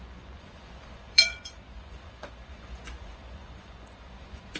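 A sharp, ringing clink of chopsticks striking porcelain dishware about one and a half seconds in, followed by a few soft taps.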